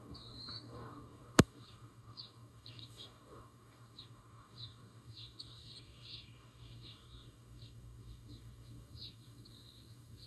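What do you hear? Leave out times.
Small birds chirping, many short high chirps and a few slurred calls throughout.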